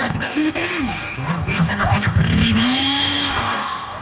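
Voices shouting and calling out without clear words during a volleyball rally, with one long drawn-out call near the end.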